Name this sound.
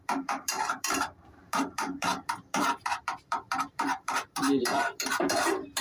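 spoon and pot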